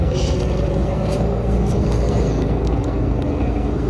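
Steady low hum of a distant engine, its pitch drifting slightly upward, with scattered faint high clicks.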